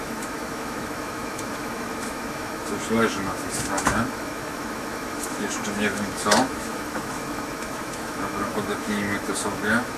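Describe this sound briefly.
Steady background hiss and hum with scattered small clicks and knocks as hands work on the metal amplifier chassis, its fuses and its test leads.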